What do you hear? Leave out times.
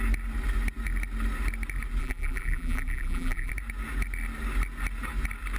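Lifted Chevrolet Suburban driving off-road over rough grass and dirt, its engine running at a steady pull under a heavy low rumble from the terrain and vehicle on an outside-mounted camera.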